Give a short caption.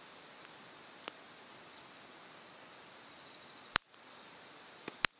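Hardwood campfire crackling, with scattered sharp pops.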